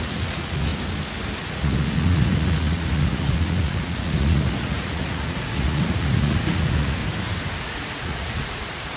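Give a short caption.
Heavy rain falling steadily.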